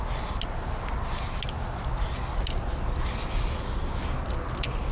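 Low rumble of wind and handling on a body-worn camera while walking a grassy bank, with four sharp clicks spread through it, about a second or two apart.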